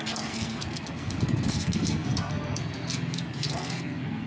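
Many small, irregular clicks and scratches as dalgona honeycomb candy is picked and broken apart on a sheet of aluminium foil, with the foil crinkling.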